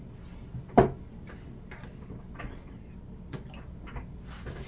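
Handling noises: one sharp knock about a second in, then scattered faint clicks and taps.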